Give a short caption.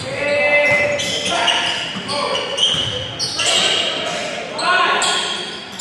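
Volleyball being struck and hitting the floor in a rally: repeated sharp hand-on-ball slaps and thuds, with players' shouted calls, echoing in a gymnasium.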